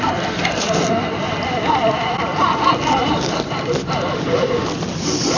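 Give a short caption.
Fishing reel being cranked steadily as a hooked sockeye salmon is reeled in, with a wavering whir and a few scattered clicks.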